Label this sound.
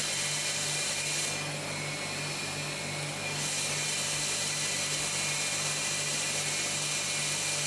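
electric motor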